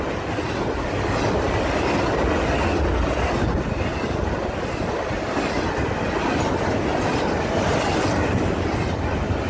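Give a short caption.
Double-stack intermodal freight train of container well cars rolling past close by: a steady rumble of steel wheels on rail with repeated clicking as the wheels cross rail joints.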